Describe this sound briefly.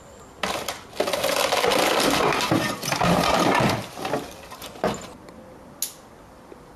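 Broken roof tiles and debris clattering and crunching as someone moves across a storm-damaged roof: a few sharp knocks.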